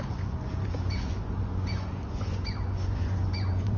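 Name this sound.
chipmunk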